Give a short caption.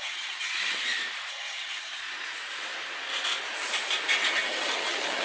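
Freight cars of a passing manifest train rolling by: a steady hiss of steel wheels on rail.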